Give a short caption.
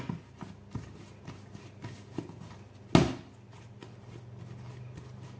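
Risen yeast bread dough being pressed down and folded by hand on a floured worktop to push the air out after proofing.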